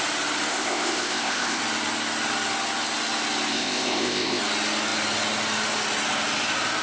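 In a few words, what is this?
truck engine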